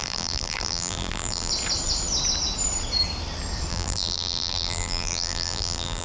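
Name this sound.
goose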